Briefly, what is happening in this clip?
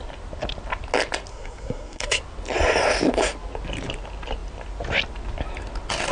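Close-miked eating: sharp crunching bites of fried, breaded food and chewing, with a few longer wet slurps of saucy instant noodles.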